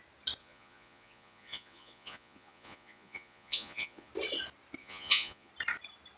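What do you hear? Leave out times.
Close-up eating sounds: scattered short clicks and wet smacks as seafood and a corn cob are handled and eaten with the fingers.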